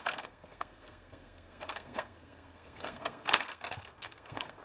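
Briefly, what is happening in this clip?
A kitten scratching and digging in a litter tray of pellet litter: irregular bursts of crunching and rustling, in loud clusters and scattered single scrapes.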